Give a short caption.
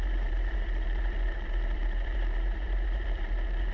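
A motor heard underwater, running with a steady, pitched hum.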